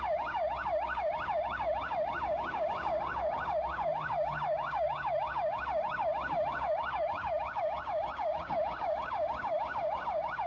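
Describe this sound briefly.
Police car siren in a fast yelp.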